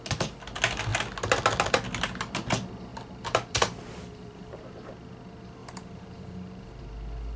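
Typing on a computer keyboard to enter a Google search: a run of irregular key clicks that stops about three and a half seconds in.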